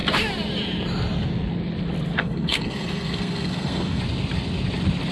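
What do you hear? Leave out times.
Boat motor running with a steady low hum, with wind on the microphone and a couple of brief clicks from the fishing gear.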